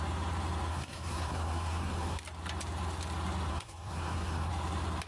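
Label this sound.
ice chopping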